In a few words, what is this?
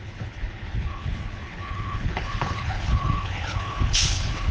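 backup alarm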